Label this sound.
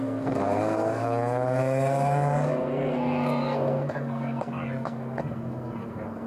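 car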